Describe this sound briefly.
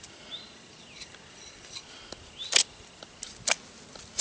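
Knife blade carving a wooden bow-drill spindle.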